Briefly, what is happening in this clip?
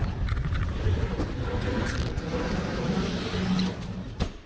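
Truck engine running, a steady low rumble that fades as it is left behind.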